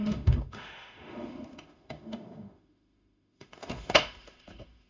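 A wooden desk drawer being pulled open with a low thud, followed by light clattering and clicks as things inside it are handled, with one sharp loud click near the end.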